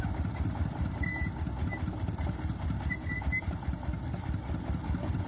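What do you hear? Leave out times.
Công nông farm truck's single-cylinder diesel engine idling with a steady chugging.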